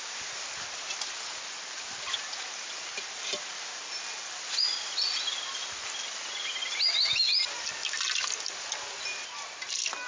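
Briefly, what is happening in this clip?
Brief clatters and scrapes of cooking utensils and clay pots.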